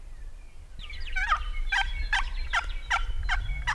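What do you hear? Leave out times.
Wild turkeys calling.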